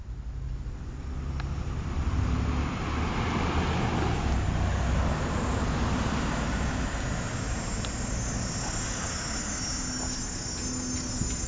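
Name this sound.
insects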